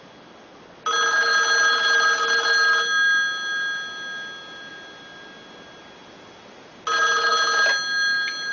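Western Electric Model 500 telephone's built-in mechanical bell ringing for an incoming call. One full ring lasts about two seconds, then about four seconds later a second ring is cut short after about a second as the call is answered, each ring ringing on briefly as it fades. A faint click follows just after the second ring.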